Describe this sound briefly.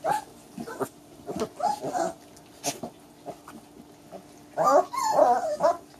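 Catahoula Leopard puppies making short, wavering yelping calls as they play together, in a scattered string of calls.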